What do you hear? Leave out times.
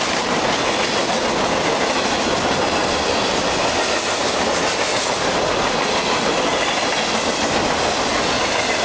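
Freight cars of a long train rolling past close by: boxcars, tank cars and covered hoppers. The wheels give a steady rumble and clickety-clack over the rails.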